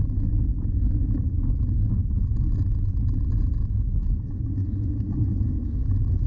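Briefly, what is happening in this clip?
Wind rumbling steadily on the microphone of a camera riding on a cyclocross bike, with scattered knocks and rattles as the bike runs over bumpy grass.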